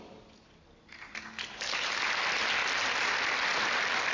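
Audience applauding: a few scattered claps about half a second in, then full, steady applause.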